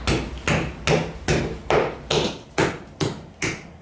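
A potter tapping the inside wall of a hand-built raku tea bowl's soft clay with a rounded white tool while shaping it. There are about ten quick, even knocks, roughly two or three a second.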